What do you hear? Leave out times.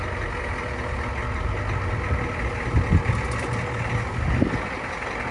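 Ford 6.9 L IDI diesel V8 running on a cold day.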